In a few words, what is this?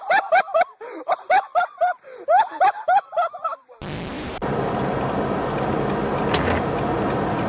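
truck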